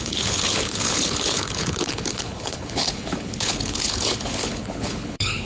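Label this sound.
plastic packaging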